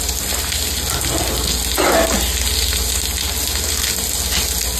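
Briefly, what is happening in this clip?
Spam slices and sliced white onions sizzling steadily in a skillet on the stove.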